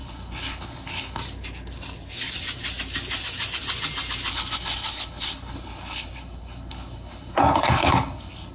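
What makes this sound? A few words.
spoon and bowl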